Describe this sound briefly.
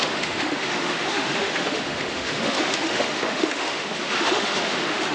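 Sea water lapping and sloshing against shoreline rocks, with three louder washes as small waves come in.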